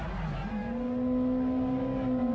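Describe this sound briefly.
Sport bike engine held at steady high revs on the drag strip starting line.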